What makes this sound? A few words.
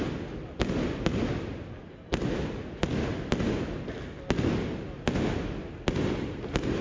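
fireworks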